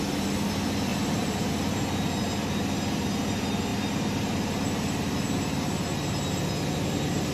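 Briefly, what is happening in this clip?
Machinery running steadily, a hum of several low tones over a noisy drone with a faint high whine.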